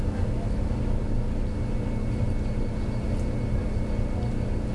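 Steady low machine hum with a faint higher whine, unchanging throughout.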